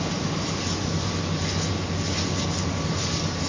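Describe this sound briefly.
Steady low machinery hum with a thin steady whine above it, and a few faint clicks and scrapes of hands working inside the cast-iron body of a water-pump Y-strainer.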